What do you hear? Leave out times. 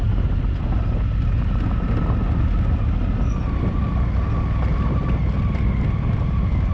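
Twin-cylinder adventure motorcycle engine running under way, heard from on the bike over a heavy low rumble.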